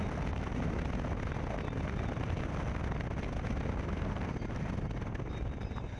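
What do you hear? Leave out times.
Road and wind noise heard from inside a moving car: a steady rush with heavy wind buffeting on the microphone.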